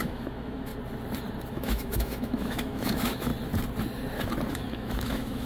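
Cardboard box and packaging rustling and scraping by hand, with scattered light clicks and knocks, as a boxed battery charger is unpacked.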